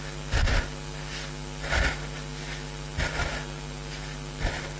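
A man breathing out hard in short, forceful puffs, about one every second and a half, while pedalling a spinning bike against heavy resistance.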